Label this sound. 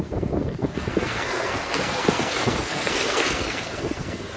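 water splash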